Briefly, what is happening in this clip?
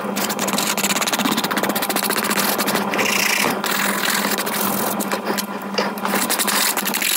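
Rapid, scratchy back-and-forth strokes of a nail file buffing the surface of a plastic nail tip to take off its shine before a base coat.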